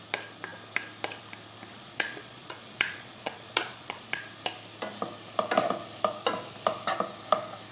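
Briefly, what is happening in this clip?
A wooden spatula stirring boiled mustard greens into fried onion and spice masala in a pan.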